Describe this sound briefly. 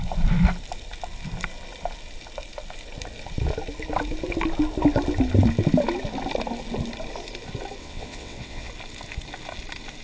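Underwater ambience picked up by an action camera in its waterproof housing: a steady crackling hiss.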